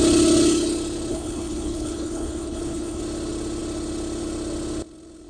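Electric air compressor's piston pump running steadily under load as it starts filling the tank, a steady mechanical hum with a strong low tone. The level drops about half a second in and again suddenly about four and a half seconds in, leaving only a faint hum.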